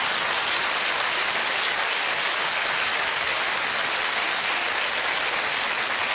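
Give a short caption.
Large theatre audience applauding, a steady round of clapping that starts sharply and holds at an even level throughout.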